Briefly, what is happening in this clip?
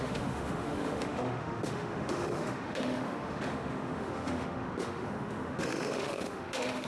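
Aggressive inline skates rolling and grinding, with sharp clacks and knocks from landings and rail contact.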